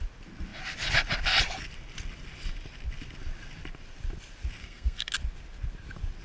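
A dog panting in a short burst about a second in. Scraping and rustling against the body-worn camera and low thumps of handling and wind run underneath.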